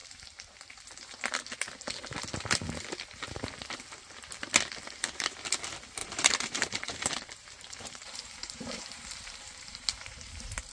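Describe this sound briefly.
Gnocchi and pancetta sizzling and crackling in a cast-iron pan, a dense patter of small pops over a hiss.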